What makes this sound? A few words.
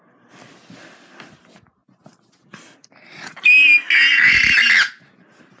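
scream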